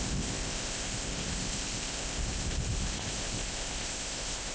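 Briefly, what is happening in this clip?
Heavy thunderstorm rain pouring down, a steady hiss.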